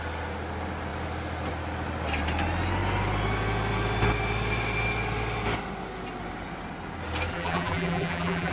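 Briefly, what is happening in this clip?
Tractor engine working under load as it pulls a disc plough through dry soil.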